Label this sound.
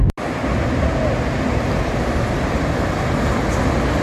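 car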